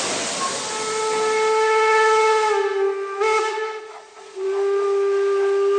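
Steam locomotive whistle blowing two long blasts, the first starting about half a second in and sagging slightly in pitch, a short break, then a second long blast. Loud steam hiss is heard before the first blast.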